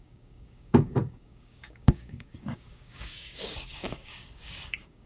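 A person's throat and breath noises at the microphone: a short cough-like sound about half a second in, a few sharp clicks, then a breathy exhale lasting over a second.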